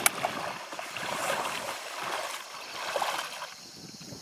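Marsh water swishing and sloshing around a person's waders as they wade through knee-deep water, swelling with the strides and fading out near the end.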